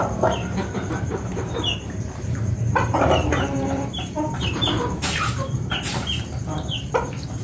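Ayam Ketawa roosters clucking with short high calls while eating, with sharp pecks of beaks against a metal feed bowl.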